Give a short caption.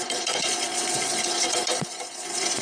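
Roasting coffee beans stirred and scraped with a wooden spoon in a nonstick pan, with several loud rattling strokes and many small pops as the beans crack.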